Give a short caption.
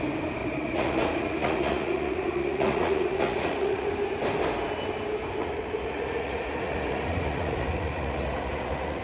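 81-726.1 "Baltiets" metro train departing and accelerating away: its traction drive whine climbs steadily in pitch as it picks up speed, over a steady rumble of wheels on rail.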